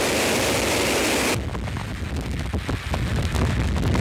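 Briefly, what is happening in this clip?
Storm sea.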